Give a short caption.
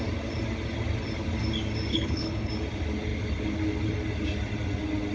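Cattle train's livestock wagons rolling steadily past: a continuous rumble of wheels on rail with a steady squeal from the wheels.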